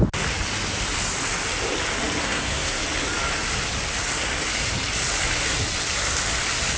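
Steady, even hiss of noise that starts abruptly just after the beginning and holds at one level throughout.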